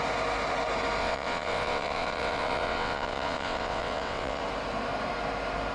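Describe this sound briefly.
Steady whoosh of cooling fans on a running GPU mining rig, among them a Bitmain APW7 1800 W power supply modified to run quietly under one large, slow fan. A few faint steady tones sit under the even air noise.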